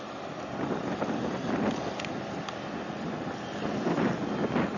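Wind buffeting the microphone in uneven gusts, over a low steady engine drone and the wash of harbour water as a large container ship passes close by.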